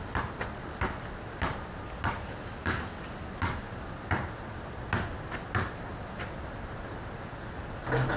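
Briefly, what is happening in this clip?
Basketball dribbled on a concrete driveway.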